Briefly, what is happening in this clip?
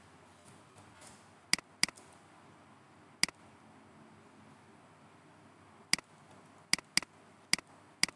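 Computer mouse clicking: sharp single and double clicks at irregular intervals, over a faint steady hiss.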